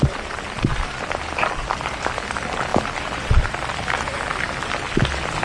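Heavy rain falling steadily, with irregular dull thumps close to the microphone from drops striking the rain-jacket sleeve held over the camera.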